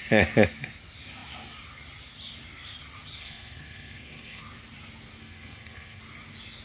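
Insects trilling steadily on one high pitch, unbroken, with a man's voice saying a short word about half a second in.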